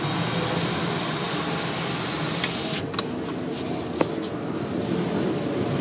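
Steady hiss with a low hum heard from inside a car's cabin, growing slightly quieter about two and a half seconds in, with a few faint clicks.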